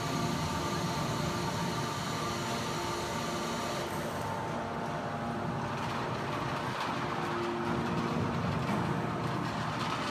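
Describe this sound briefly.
Enerpat metal baler's hydraulic system running steadily: a constant machinery hum with a few held whining tones, and no strikes or pauses.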